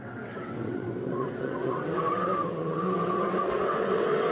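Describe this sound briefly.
Mini Cooper S race car's four-cylinder engine at full throttle. The revs climb in each gear and drop sharply at quick upshifts several times, with the engine fading and returning as the car passes on the climb.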